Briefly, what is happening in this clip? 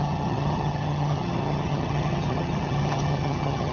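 Engine of an off-road vehicle running under load as it drives across sand dunes, with a few sharp knocks from the vehicle along the way.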